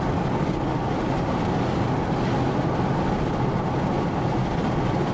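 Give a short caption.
Steady road and engine noise of a car driving, heard from inside the cabin.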